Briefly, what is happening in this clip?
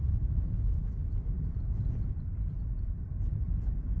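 Steady low rumble of a car driving, heard from inside the cabin, with a few sharp clicks or knocks now and then.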